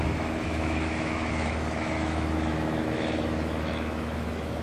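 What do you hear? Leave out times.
Propeller airplane engine running.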